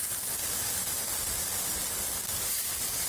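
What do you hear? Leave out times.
Meat sizzling over hot charcoal.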